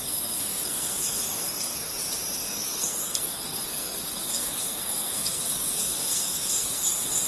recorded at Iracambi, a NGO dedicated to protect and grow forest